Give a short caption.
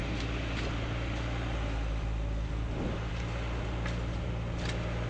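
Bobcat skid-steer loader's diesel engine running steadily, with a few sharp clinks and scrapes of shovels working sand rock over it.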